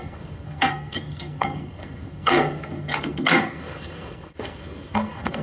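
Sharp metal clicks and clinks of a steel winch hook being handled and fitted onto the winch cable's end at the roller fairlead. There is a quick cluster near the start and a few more about two to three seconds in.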